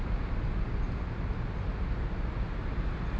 聚盛里, Zhongshan District - Parking lot
Parking lot, Environmental sounds